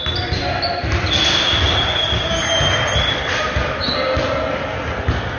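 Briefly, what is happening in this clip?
Indoor basketball game on a hardwood court: the ball bouncing, players calling out, and high squeals now and then, echoing in a large gym.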